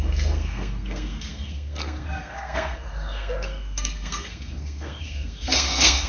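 A metal spoon scrapes and taps on a ceramic plate of rice and fried food while eating, over a low steady rumble. A short rustling burst about five and a half seconds in is the loudest moment.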